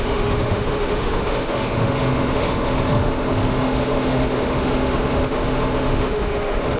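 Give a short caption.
Motorcycle engine running under way with wind noise on the camera, its pitch climbing slowly as the bike gathers speed in one gear.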